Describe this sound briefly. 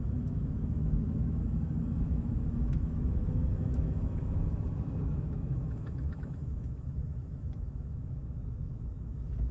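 2003 Toyota Tacoma five-speed manual pickup driving off in first gear, heard from inside the cab: engine hum and road rumble.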